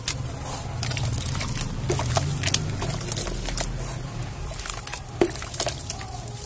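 Hands squishing and sloshing through wet cement slurry in a metal bowl: irregular wet squelches and sharp little clicks as the soft, soaked cement is squeezed.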